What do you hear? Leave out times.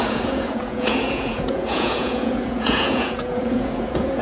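Hard breathing through a firefighter's full-face respirator mask from the exertion of climbing stairs.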